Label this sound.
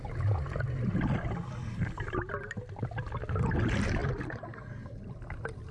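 scuba bubbles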